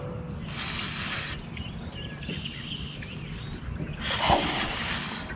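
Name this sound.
birds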